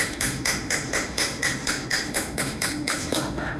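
Rapid, even clicking: sharp short clicks about four a second, stopping about three seconds in.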